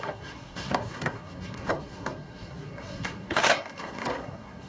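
Wooden skateboard clattering on a concrete sidewalk during a trick attempt: several separate knocks of the deck and wheels hitting the pavement, the loudest clatter about three and a half seconds in.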